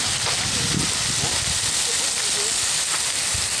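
Steady wind noise rushing over a handheld phone's microphone, with a fluctuating low rumble, faint voices in the distance and a couple of light clicks from the phone being handled.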